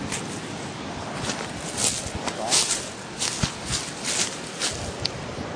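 Footsteps through tall dry grass and reeds, each step a brushing swish, about two a second at an uneven pace.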